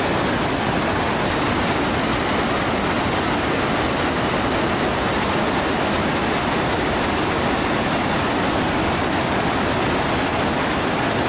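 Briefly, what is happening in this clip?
Floodwater from a reservoir's bellmouth overflow spillway gushing out of the arched stone tunnel outlet into the stone basin below: a loud, steady rush of water.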